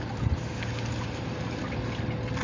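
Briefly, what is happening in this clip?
Fishing net being hauled by hand into a small outrigger boat, with a few faint knocks, over a steady low hum carrying a faint whine held on one note.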